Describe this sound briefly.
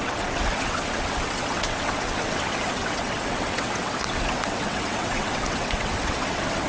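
River current running over shallows: a steady, faint rush of flowing water.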